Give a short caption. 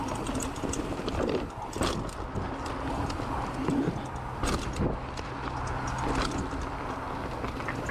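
Mountain bike descending a rocky dirt trail: tyres rolling and crunching over dirt and stones under a constant rush of noise, with frequent sharp knocks and rattles as the bike hits rocks and roots.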